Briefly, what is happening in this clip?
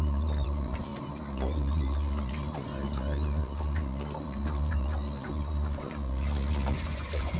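Wind buffeting the microphone in uneven low gusts, over water lapping around a small boat, with scattered small clicks.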